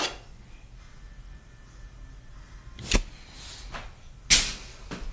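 Short rustle, then a few sharp clicks and clacks of a die-cast toy car being picked up and handled, the loudest clack near the end.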